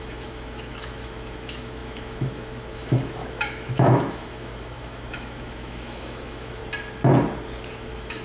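Tableware knocking and clattering: a few knocks build to a loud clatter about four seconds in, and another loud knock comes about seven seconds in.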